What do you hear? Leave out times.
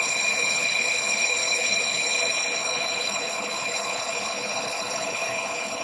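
Lathe tool skimming the braking face of a warped VW Golf 4 cast-iron brake disc.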